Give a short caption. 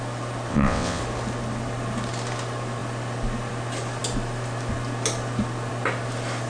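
Thick cake batter being poured and scraped from a stainless steel mixing bowl into a metal bundt pan.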